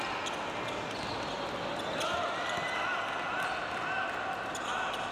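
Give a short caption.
A basketball dribbled and bouncing on a hardwood gym court during play, with people's voices calling out across the court throughout.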